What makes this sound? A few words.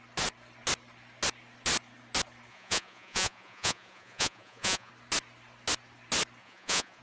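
clicking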